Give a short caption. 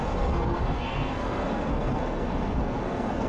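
Steady city street traffic noise.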